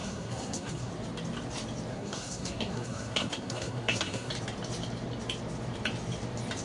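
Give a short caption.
PTFE thread seal tape being pulled off its roll and wound around a threaded pipe stub, giving faint irregular clicks and crinkles over a steady low hum.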